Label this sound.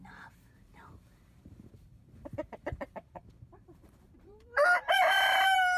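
rooster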